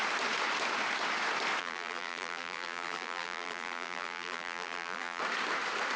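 Audience applauding, a steady wash of many hands clapping that eases off slightly near the end.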